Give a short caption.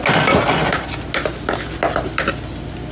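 Wooden spoon spreading soft mashed potato over shredded cheese and ground beef in a pan: soft squelching and scraping.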